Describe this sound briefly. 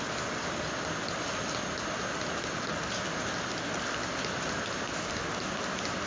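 Cake batter being mixed by hand in a bowl: the utensil clicks lightly and irregularly against the bowl over a steady hiss.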